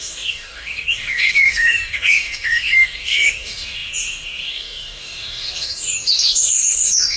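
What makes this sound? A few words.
animal calls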